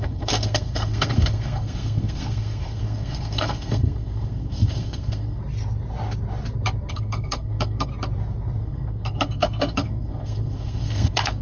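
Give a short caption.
Scattered clicks and knocks of plastic parts and screwdrivers as a DAF truck instrument cluster is taken apart, over a steady low hum.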